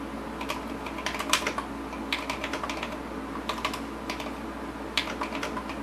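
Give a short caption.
Typing on a custom LCK75 mechanical keyboard with lubed and filmed C3 Kiwi tactile switches, lubed C3 stabilizers and Drop MT3 keycaps: a steady stream of keystroke clacks.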